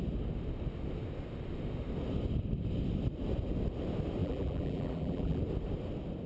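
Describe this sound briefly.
Wind buffeting the microphone of a camera on a paraglider in flight: a loud, steady low rumble of airflow that swells and eases.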